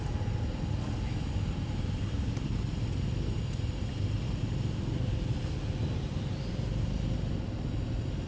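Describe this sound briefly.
Steady outdoor background noise with a low rumble, and a few faint clicks.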